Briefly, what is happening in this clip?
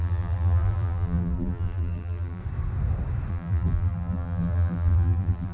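Wind buffeting the microphone of a camera on a moving bicycle, with the rush of car traffic passing on the avenue on both sides, swelling as vehicles go by.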